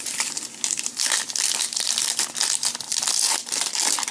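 A foil Bowman Platinum trading-card pack being torn open, its wrapper crinkling in a dense run of sharp crackles that is loudest about three and a half seconds in.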